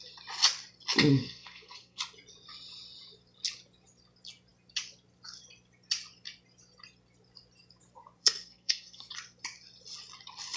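Close-up eating sounds from boiled blue crab: wet chewing and smacking with irregular sharp clicks, the loudest right at the start.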